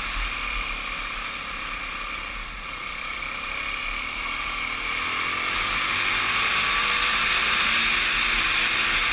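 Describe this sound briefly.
Kawasaki KLX250 single-cylinder dirt bike engine running under way, its pitch slowly rising and falling with the throttle, under a steady rush of wind over the helmet-camera microphone, with a few low thumps from bumps in the trail.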